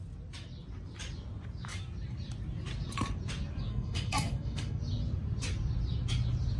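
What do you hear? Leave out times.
Workshop background noise: a low rumble that builds steadily louder.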